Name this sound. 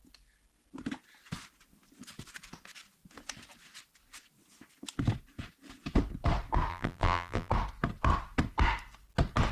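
duct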